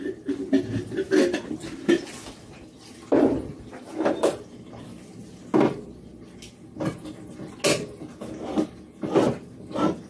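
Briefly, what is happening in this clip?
Kitchen handling: a glass jar and dishes clinking and knocking, with several sharp knocks.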